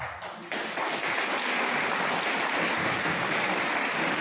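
Audience applauding, breaking out sharply within the first second and then holding as steady, dense clapping.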